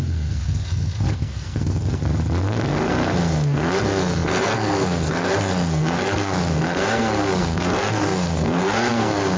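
Chevrolet Caravan Diplomata's ethanol-fuelled 4.1-litre straight-six idling, then revved in quick blips about once a second from about two and a half seconds in, each blip rising and falling in pitch.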